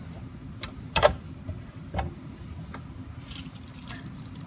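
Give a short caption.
Handling noise of a mini PC and its VESA mount bracket on a wooden desk.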